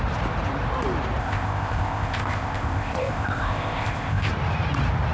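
Tennis ball being struck by racquets and bouncing on the court during a rally: a few sharp pops, the loudest about two and a half seconds in. Birds call faintly in the background.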